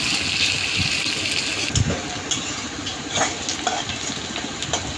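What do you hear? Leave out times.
Sliced onions sizzling in hot oil in a metal karahi while a metal spatula stirs them.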